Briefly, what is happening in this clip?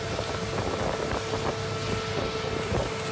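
Bayliner motorboat's engine running steadily under way while towing a wakesurfer, over rushing wake water and wind on the microphone, with a few brief sharp knocks.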